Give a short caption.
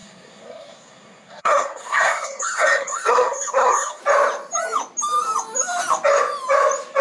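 Shelter dogs barking and whining.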